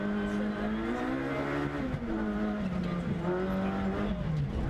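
Rally car engine heard from inside the cabin, revving hard under acceleration: its pitch climbs, drops sharply about two seconds in at a gear change, rises again, then falls away near the end.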